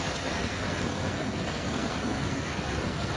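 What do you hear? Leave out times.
Wind buffeting the microphone over a steady low rumble of ship engines and water churning in the propeller wash of a tug and a lake freighter.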